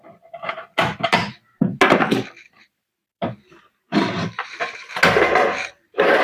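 Knocks, clatters and scraping from an electric rice cooker's metal body and parts as they are handled and pulled apart by hand. It starts as a string of short, sharp hits, and from about halfway through turns into longer stretches of rattling and scraping.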